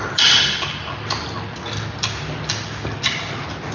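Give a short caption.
Close eating sounds: chewing and wet mouth clicks, with chopsticks knocking against a ceramic soup bowl.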